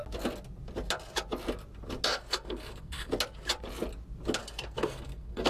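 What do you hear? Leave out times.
Camera handling noise.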